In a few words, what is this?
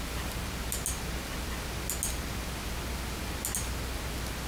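computer mouse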